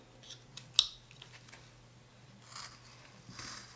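Carving knife taking small slicing cuts in a wooden figure: faint, short scraping shaves, with two sharp clicks in the first second.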